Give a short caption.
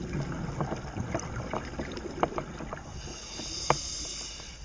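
Scuba diver breathing through a regulator underwater.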